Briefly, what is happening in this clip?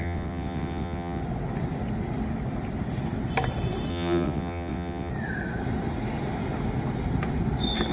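A steady low outdoor rumble with scattered short bird chirps, and a few clanks of a metal ladle against a large aluminium cooking pot as a big batch of chicken kurma is stirred.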